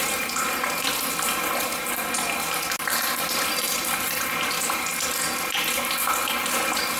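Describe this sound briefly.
Artificial rain from an art installation: water falling and splashing steadily, with many scattered sharp drips.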